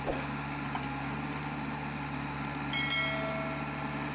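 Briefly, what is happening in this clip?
Diesel engine of a JCB 3DX backhoe loader running at a steady speed while the backhoe digs and loads mud, with a few short knocks and clanks from the working arm and bucket.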